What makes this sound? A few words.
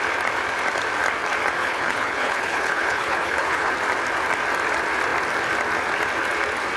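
crowd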